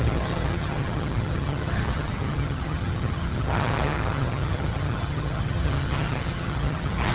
瑠公圳公園, Taipei City - Walking through the park
Walking through the park, Hot weather, Bird calls, Construction noise
Taipei City, Taiwan, 18 June